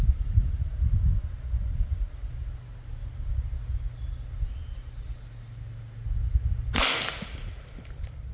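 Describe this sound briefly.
Three sharp cracks with a short ring after each, from shots of a .357 Western Rattler big-bore air rifle firing slugs at a coconut 50 yards off, heard from the target end.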